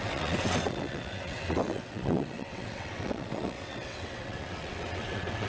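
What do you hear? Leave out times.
Double-stack intermodal well cars of a freight train rolling past at speed: a steady rumble and rattle of steel wheels on rail, with irregular clicks over the rail joints and a faint high-pitched wheel squeal at times.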